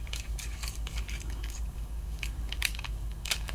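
Small cardboard box and clear plastic blister tray being handled and opened by hand: irregular crinkling and clicking of paper and plastic, with two sharper clicks about three seconds in and again half a second later.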